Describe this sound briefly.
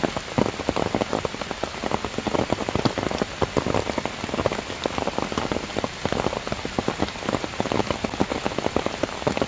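Heavy rain falling steadily: a dense patter of drops with many sharper individual drop hits scattered through it.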